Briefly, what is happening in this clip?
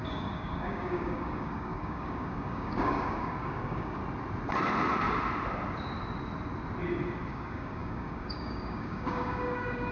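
Badminton rackets striking a shuttlecock during a doubles rally: sharp hits that echo in a large indoor hall.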